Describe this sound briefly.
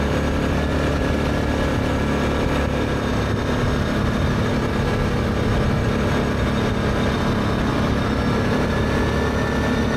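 ATV engine running steadily at cruising speed on a gravel road.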